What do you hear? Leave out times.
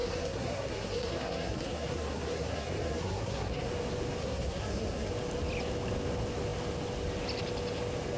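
Outdoor bush ambience at a waterhole: a steady hum over a soft background hiss.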